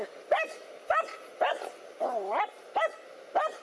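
Dogs barking repeatedly at a snake they are confronting, about two sharp barks a second. About halfway through comes one longer, wavering bark that dips low in pitch.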